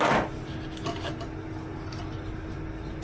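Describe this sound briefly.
Small hand-tool handling while thin speaker wire is trimmed shorter.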